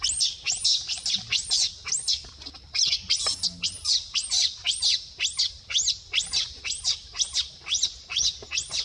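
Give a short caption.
Infant macaque crying in distress.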